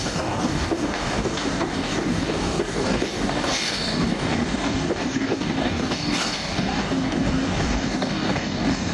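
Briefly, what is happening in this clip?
A locomotive-hauled train rolling slowly past over points and rail joints, wheels clicking steadily.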